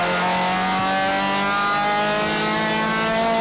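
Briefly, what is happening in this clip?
A Honda Challenge H4 race car's four-cylinder engine at racing revs, heard from inside the cockpit.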